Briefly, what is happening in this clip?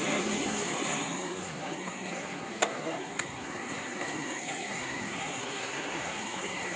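Steady street ambience dominated by traffic noise, with a few sharp clicks and knocks scattered through it.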